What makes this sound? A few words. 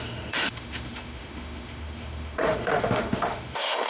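hammer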